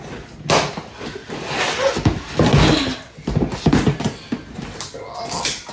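Hollow knocks and thumps of large plastic storage bins being lifted, tipped and set against each other on a table, the loudest about two and a half seconds in, with a low shuffling of heavy slime sliding inside.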